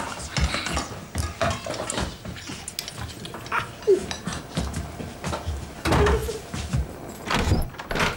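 Hushed shuffling, rustling and small knocks from people waiting in a dark room, with a couple of louder thuds about five and a half and seven and a half seconds in.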